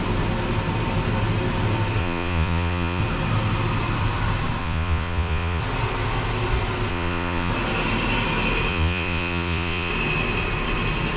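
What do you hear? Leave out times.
Steady mechanical rumble and low hum inside an enclosed gondola of La Grande Roue de Montréal Ferris wheel as it turns.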